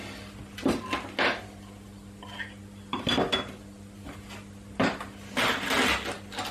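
A small metal tin of soldering flux and hand tools being handled on a workbench: a scatter of sharp clicks and clinks, with a short rustling clatter near the end.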